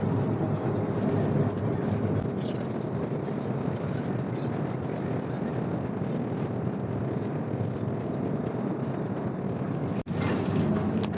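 Steady rumble and rattle of a small tourist mine train running through a rock tunnel, with one brief dropout about nine and a half seconds in.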